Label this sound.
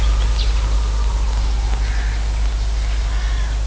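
bird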